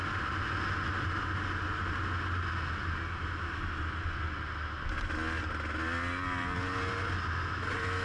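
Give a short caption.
Yamaha YZ250 two-stroke dirt bike engine revving hard under way, its pitch climbing in repeated rises as it pulls through the gears. Wind rushes over the microphone.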